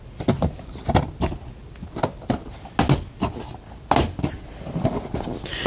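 Plastic DVD cases clicking and clacking against each other as they are stacked by hand: a scatter of light clicks, with two sharper clacks about three and four seconds in. Near the end there is a soft rustle of handling.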